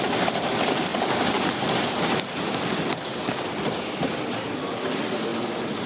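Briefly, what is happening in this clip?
Many lawmakers thumping their wooden desks in a dense, continuous din of rapid knocks, the parliamentary applause that welcomes the Finance Minister as she rises to present the budget.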